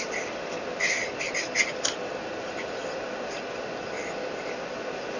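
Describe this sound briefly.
Marker pen colouring in on cardstock.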